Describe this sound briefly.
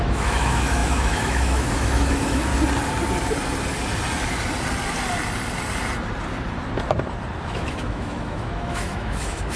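Aerosol whipped-cream can spraying cream onto a crepe.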